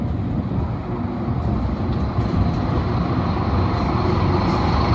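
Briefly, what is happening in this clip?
City route bus pulling in to a stop, its engine running while it stands.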